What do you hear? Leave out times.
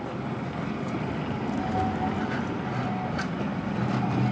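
Škoda 15T ForCity low-floor tram passing close by, its wheels rolling on the rails with a steady rumble and a low hum.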